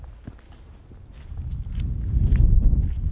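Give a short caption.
Wind buffeting the microphone in gusts, coming and going in loud low surges. Footsteps on an icy trail come through.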